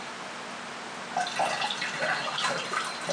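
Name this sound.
pouring water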